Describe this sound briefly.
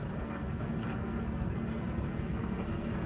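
Cat 160M motor grader's diesel engine running close by, a steady low drone.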